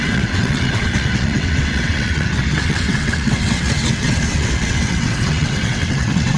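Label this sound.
freight train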